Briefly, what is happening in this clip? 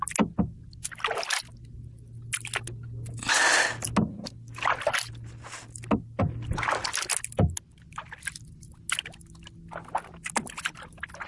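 Kayak paddle strokes in calm water.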